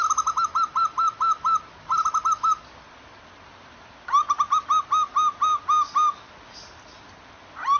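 Zebra doves (perkutut) calling: four runs of quick, evenly repeated cooing notes, about six a second, over the faint steady rush of a stream.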